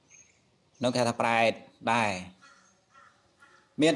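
A man's voice preaching in Khmer: two short phrases about a second in, with pauses before and after them.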